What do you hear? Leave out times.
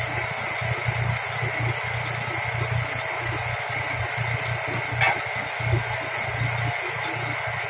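Semi-tractor's diesel engine idling steadily.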